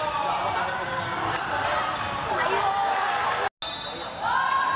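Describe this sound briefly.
Basketball game in an echoing sports hall: the ball bouncing on the wooden court under the shouting of young players and spectators.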